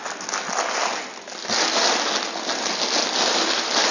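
Clear plastic bag crinkling as a pistol wrapped in it is handled and lifted out of its case, louder from about two seconds in.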